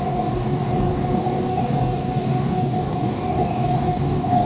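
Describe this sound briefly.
Kolkata Metro East-West line train running at speed on an elevated track, heard from inside the carriage: a steady rumble of the wheels on the rails with a steady whine held at one pitch.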